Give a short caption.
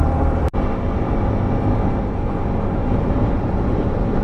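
Yamaha MT-15's single-cylinder engine running at a steady cruise, with wind and tyre noise on a wet road.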